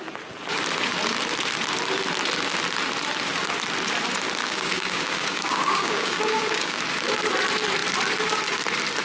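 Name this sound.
rain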